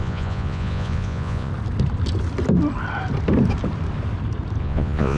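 Fishing kayak on the water with a steady low rumble, and two loud thumps about two and three seconds in, then a softer one near the end.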